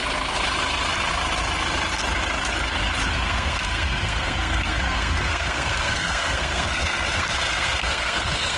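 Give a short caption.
A 2008 Hyundai Grand Starex's diesel engine idling steadily.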